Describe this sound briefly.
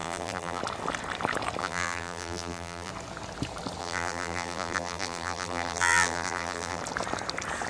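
Fish curry simmering in an earthen clay pot over a wood fire: a dense, steady crackle of small bubbles popping.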